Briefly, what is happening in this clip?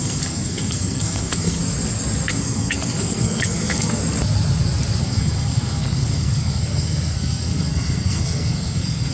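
Steady high-pitched insect drone in two constant tones.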